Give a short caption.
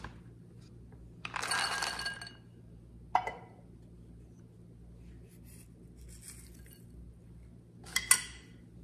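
Whole nuts (almonds, pistachios and hazelnuts) poured from measuring cups into a glass bowl, clattering and clinking against the glass in several separate pours.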